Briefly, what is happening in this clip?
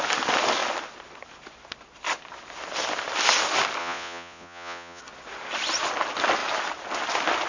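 Nylon jackets rustling and swishing as a shell jacket comes off and a down puffer jacket is pulled on, in irregular swishes with a few sharp clicks.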